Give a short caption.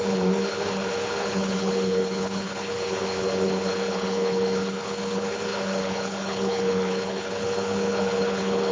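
Bagless upright vacuum cleaner running steadily as it is pushed over carpet, a constant motor hum with suction noise.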